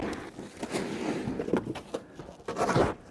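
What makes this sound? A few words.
snow shovel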